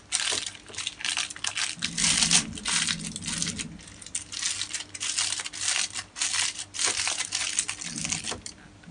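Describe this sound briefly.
Aluminium foil crinkling as hands fold and crimp its edges shut around a packet.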